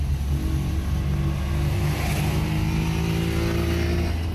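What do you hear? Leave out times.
Car engine and road noise heard from inside the cabin while driving, a steady low drone.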